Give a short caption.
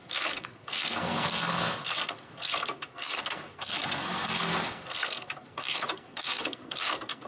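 Socket ratchet wrench clicking as bolts are run in on a steering box frame brace.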